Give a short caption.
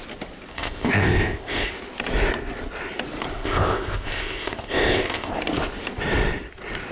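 Triumph Tiger 900 GT Pro's three-cylinder engine running, its revs rising and falling.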